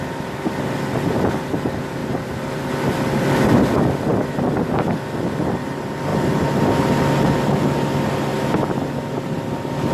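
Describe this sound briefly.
A 50 hp outboard motor running steadily at speed, with the wake water rushing and wind buffeting the microphone.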